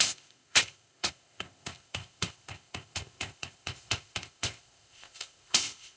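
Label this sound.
tapping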